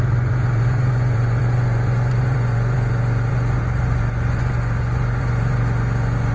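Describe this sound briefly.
Triumph Bonneville T120 parallel-twin motorcycle engine running steadily under way, heard from the bike with road and wind noise.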